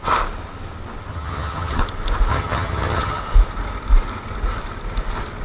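Boots crunching through snow in a few irregular steps, over a low rumble on the action camera's microphone.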